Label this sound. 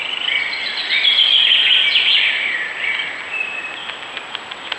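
songbird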